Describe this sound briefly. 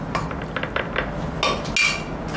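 Metal kitchen tongs clicking and scraping against a frying pan and against plastic and glass food containers as food is dished out, with irregular sharp clacks throughout. A steady low hum runs underneath.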